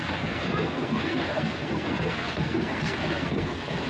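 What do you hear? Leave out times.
Pedal boat being pedalled, its paddlewheel churning and splashing water in an uneven run of swishes, with a few light knocks.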